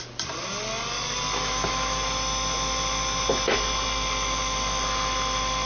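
Woodpecker 3018 CNC router's DC spindle motor, run from a PWM MOSFET controller, switched on at its lowest speed: a click, then it spins up over about half a second and settles into a steady whirr with a high whine, at about 3,000 rpm. A short click sounds near the middle.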